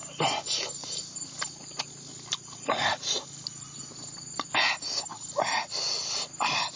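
Wet chewing and lip-smacking as a man eats cooked eel with his fingers, in short irregular clicks and smacks. Underneath is a steady, high-pitched drone of insects.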